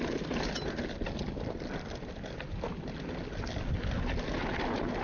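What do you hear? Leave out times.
Mountain bike ridden downhill over a gravel and dirt trail.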